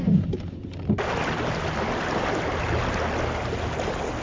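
Kayak moving under way, a steady rush of water along the hull from about a second in, after a few low knocks in the first second.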